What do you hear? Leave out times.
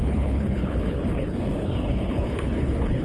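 Wind rushing over the microphone of a bike-mounted camera while riding a bicycle on city streets, with steady low road rumble.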